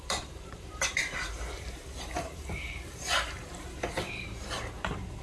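Wooden spoon stirring vegetables in a metal cooking pot, giving irregular soft knocks and scrapes against the pot, about seven in all, over a low steady hum.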